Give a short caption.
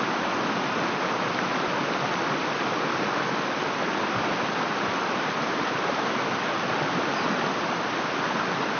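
River water running steadily over a shallow rippled stretch, an even rushing noise, with a faint steady high-pitched tone above it.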